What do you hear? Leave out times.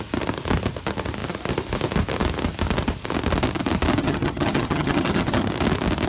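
Aerial fireworks display: many shell bursts going off in rapid, overlapping succession with crackling.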